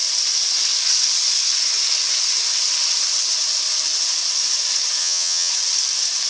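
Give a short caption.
Sliced onions and chopped tomatoes sizzling in hot oil in a kadhai, a steady hiss that does not let up.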